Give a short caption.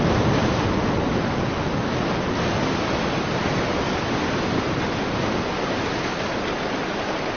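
Sea surf washing in, a steady rush of noise with slow swells.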